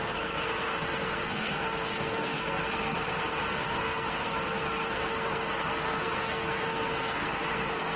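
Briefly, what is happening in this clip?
Sapporo streetcar snow-sweeper Yuki 23 running slowly with a steady electric hum.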